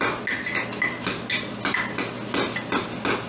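Metal spoon stirring hot cereal in a microwave-safe bowl, clinking against the bowl about four times a second.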